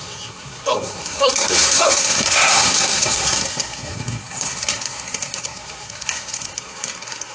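A flock of domestic flying pigeons taking off and flapping as they are sent up into flight, a dense rush of wingbeats from about one and a half seconds in that fades after four. Just before it come three short rising-and-falling notes.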